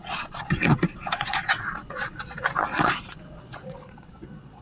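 Pages of a picture book being handled and turned: a run of paper rustles and light taps, with two sharper knocks, one about a second in and one about three seconds in.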